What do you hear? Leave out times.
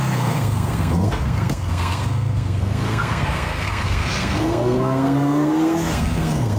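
The 2.4-litre FA24D flat-four of a GR86/BRZ, breathing through an open-pod cold air intake, accelerating hard as the car drives past. The engine note climbs steeply with the revs and drops at each gear change, several times.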